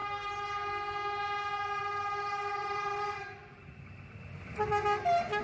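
EFE passenger train sounding its horn: one long steady blast of about three and a half seconds, then a shorter, choppy second blast around four and a half seconds in. Near the end the rumble of the train passing close takes over.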